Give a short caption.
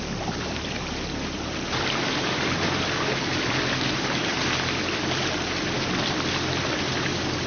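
A 50 ft catamaran under way: a steady wash of water along the hulls and wind noise over a low steady hum.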